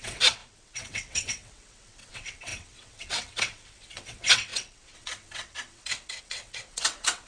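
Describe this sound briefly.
Steel all-thread rods being pushed through the holes of a stack of blue plastic-cased LiFePO4 cells, making irregular rasping scrapes as the threads rub.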